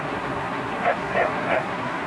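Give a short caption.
Steady surf washing over sand and rocks.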